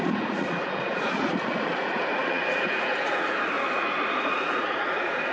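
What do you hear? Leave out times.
Heavy construction machinery at a concrete pour running steadily: engine drone with a held high whine that drifts slightly in pitch.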